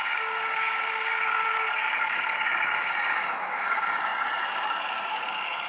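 Model Class 08 diesel shunter's ESU LokSound decoder playing its engine sound through the loco's small speaker as the loco runs past, with the clatter of the model wagons' wheels on the track. A plain steady tone sounds for about a second and a half near the start.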